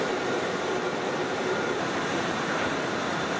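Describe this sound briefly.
Steady industrial background noise.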